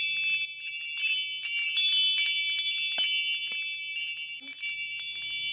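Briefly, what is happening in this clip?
Tinkling metal chimes, struck in irregular clusters, with a few high tones ringing on between the strikes.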